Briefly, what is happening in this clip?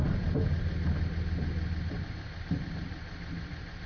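Pickup truck engine idling steadily as it jump-starts a cold diesel machine.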